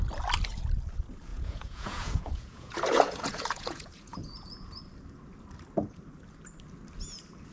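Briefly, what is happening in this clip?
Irregular handling noise aboard a plastic sit-on-top kayak as a hooked bass is reeled in and lifted from the water: rustles, knocks and bursts of noise that come and go.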